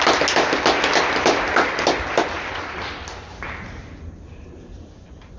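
Audience applause with loud, evenly spaced claps from someone close by, dying away about two and a half to three and a half seconds in. A quiet hall follows, with a faint tap or two.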